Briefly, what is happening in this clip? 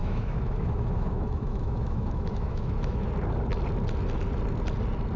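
Wind rushing over an action camera's microphone on a road bike during a fast downhill descent: a steady, loud rumble that never lets up, with light ticks here and there.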